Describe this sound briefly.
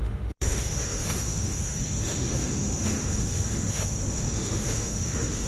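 Insects shrilling steadily on one high-pitched note.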